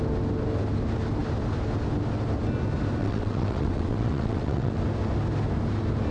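Harley-Davidson V-twin motorcycle cruising at highway speed: a steady low engine drone mixed with wind rushing over the microphone.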